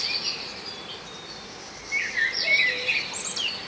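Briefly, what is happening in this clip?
Several songbirds singing and chirping in a steady run of high, quick calls.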